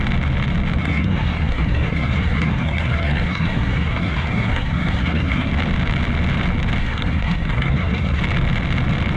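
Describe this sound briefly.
Steady cabin noise from a car driving on a wet road: engine and tyres running, with rain on the windscreen.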